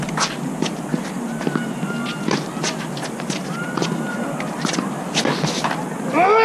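Tennis rally on a hard court: sharp pops of the ball off racket strings and court, the loudest about two and a half and five and a half seconds in. Near the end, a short loud shout from a player.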